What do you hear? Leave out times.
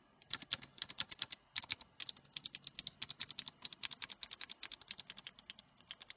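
Fast, continuous typing on a Vissles LP85 low-profile optical-switch mechanical keyboard.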